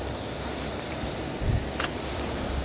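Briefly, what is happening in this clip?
Plastic pancake-mix pouch being torn open, handled and rustled in short crackles.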